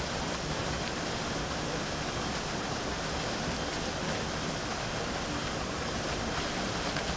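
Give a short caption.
Steady rush of flowing water, such as a forest stream or waterfall.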